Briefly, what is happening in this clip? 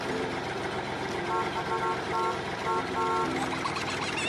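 Vehicle horn honking in a quick series of about five short toots over steady engine-like noise.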